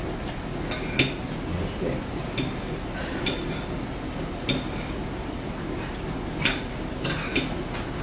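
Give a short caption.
Forks clinking and scraping against dinner plates, about a dozen sharp clinks at irregular intervals.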